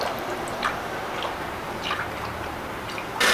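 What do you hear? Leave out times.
Coolant trickling and dripping through a plastic funnel into the radiator filler neck, with small clicks.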